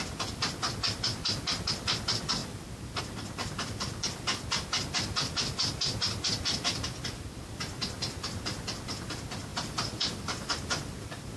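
Paintbrush scrubbing back and forth on a canvas in quick short strokes, about five a second, in three runs with brief pauses between them.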